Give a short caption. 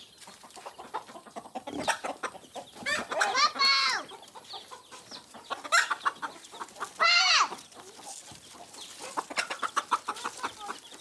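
Chickens clucking.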